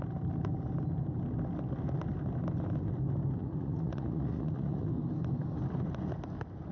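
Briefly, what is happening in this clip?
Ride inside a moving road vehicle: a steady low engine and road rumble, with many short sharp rattles and clicks throughout.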